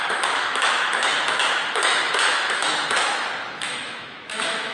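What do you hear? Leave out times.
Table tennis ball knocked back and forth, clicking off rubber-faced bats and bouncing on the table.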